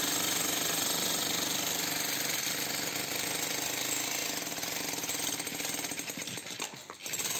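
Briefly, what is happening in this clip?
Handheld demolition hammer breaking up a reinforced concrete slab: continuous, rapid, loud hammering of the chisel into the concrete.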